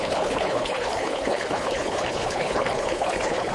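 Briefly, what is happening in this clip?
Bath water trickling steadily, an even, continuous running-water sound without pauses.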